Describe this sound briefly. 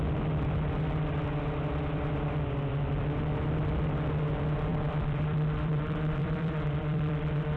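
Blade 350 QX quadcopter's four brushless motors and propellers whining steadily, loud and close.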